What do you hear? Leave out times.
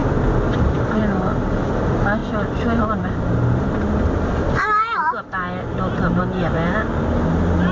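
Steady low hum of a car engine running, heard inside the cabin through a dashcam microphone.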